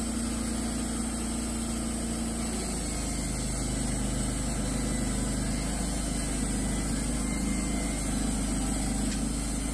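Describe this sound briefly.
Wood-Mizer LT15 portable band sawmill's gasoline engine running steadily.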